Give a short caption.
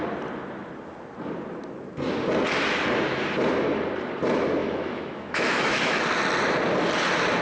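Combat reports echoing between buildings.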